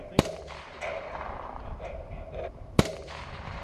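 Two sharp rifle shots about two and a half seconds apart.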